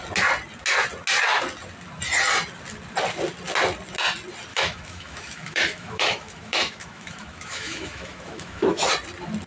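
Metal spatula scraping and knocking against a metal wok as rice is stir-fried, in irregular strokes about one or two a second, with a quieter spell about two-thirds of the way through.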